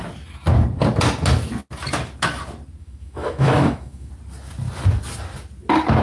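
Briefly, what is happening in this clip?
Irregular knocks, thumps and rustles of laundry being handled in the drum of a stopped tumble dryer, with its door being moved.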